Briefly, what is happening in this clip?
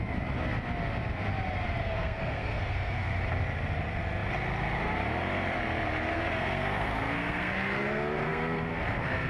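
KTM 990 SMR's LC8 V-twin engine under hard acceleration on track, the revs climbing through each gear and dropping at each upshift and on braking into corners, over and over.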